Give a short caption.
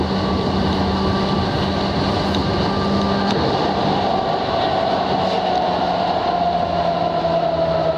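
Electric commuter train running on the track, heard from the driver's cab: a steady hum and running noise.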